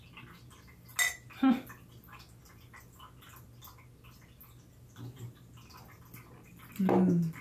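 Two stemless wine glasses clinking once in a toast about half a second in, a single short ringing clink, followed by faint sips of wine.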